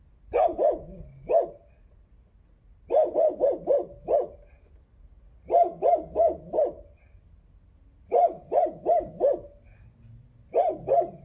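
A dog barking in quick runs of three to five barks, five runs about two and a half seconds apart.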